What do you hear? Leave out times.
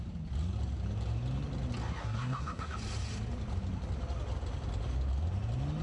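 Rock buggy engine revving up and down again and again under load as it crawls up a rocky ledge trail.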